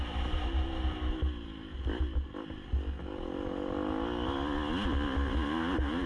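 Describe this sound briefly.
Dirt bike engine ridden hard on dirt, its revs climbing and dropping again and again as the rider accelerates, shifts and backs off through corners.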